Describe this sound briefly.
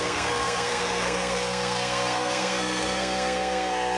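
Small-block gasoline V8 of a Chevrolet pulling pickup running at high revs under full load as it drags a weight-transfer sled.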